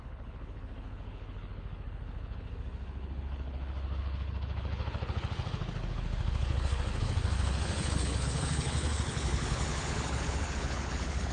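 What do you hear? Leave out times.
Boeing CH-47 Chinook tandem-rotor helicopter flying past very low, its rotors throbbing under engine noise.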